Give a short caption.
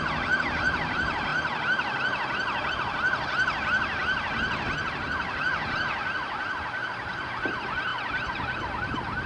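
Heavy vehicle engine running.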